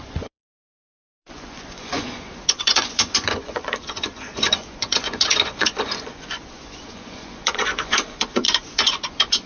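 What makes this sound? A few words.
metal tools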